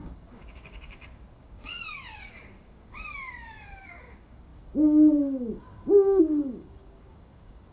Gruta, Lithuania
little zoo's inhabitants, eagle-pwl